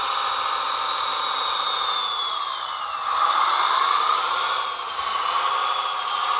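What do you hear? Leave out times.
A 1/16-scale Wedico DAF 8x8 radio-controlled truck driving.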